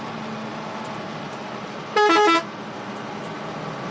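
A bus horn sounds once about two seconds in: a loud, multi-tone blast of about half a second whose pitch steps between notes. Under it, steady engine and road noise inside the moving bus.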